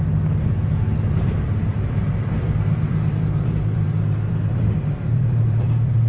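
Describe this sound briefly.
Tosa Kuroshio Railway 9640-series diesel railcar running on the line, its diesel engine a steady drone over the rail noise.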